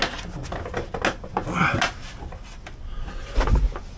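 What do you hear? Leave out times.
Hands working parts under a motorcycle's rear, in a tight space: scattered clicks, rubs and scrapes of plastic and metal.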